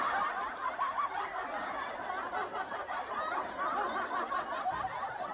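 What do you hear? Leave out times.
Canned audience laughter.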